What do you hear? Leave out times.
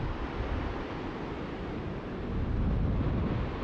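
Wind buffeting the microphone over the sound of Pacific Ocean surf.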